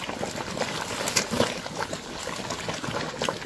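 Geothermal mud pool bubbling, with thick mud popping in short, irregular bursts.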